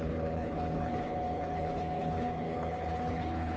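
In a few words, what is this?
boat motor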